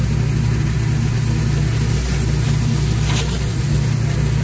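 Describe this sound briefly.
Commercial pressure washer's gas engine running steadily, a deep even hum, with the hiss of high-pressure water on concrete.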